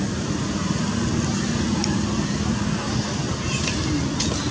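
Steady outdoor background noise, with faint voices in the distance and a few soft clicks.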